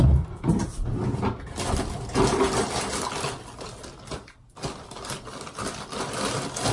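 Handling noise from a plastic bottle and other items being packed into a bag: irregular rustling and light knocks, with a sharp thump just after the start.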